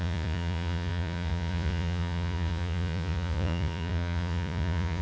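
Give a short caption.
An LS compact tractor's diesel engine runs steadily at a low idle while the tractor moves slowly.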